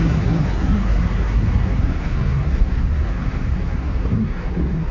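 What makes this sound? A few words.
truck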